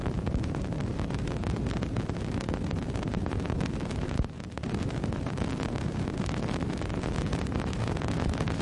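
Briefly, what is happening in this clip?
Cassini radio and plasma wave instrument data turned into sound: dense crackling and popping over a steady hiss as the spacecraft crosses Saturn's ring plane. Each pop is a tiny ring dust particle striking the spacecraft's antennas.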